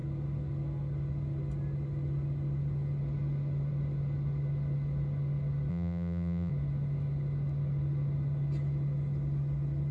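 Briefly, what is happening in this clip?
Steady low drone inside the cabin of a Boeing 737-800 on the ground after landing, with a constant hum and a couple of faint clicks.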